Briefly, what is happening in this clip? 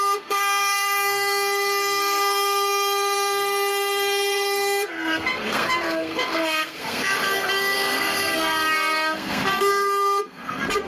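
Truck air horns sounding in long held blasts, several notes together in a chord, broken by a few short gaps.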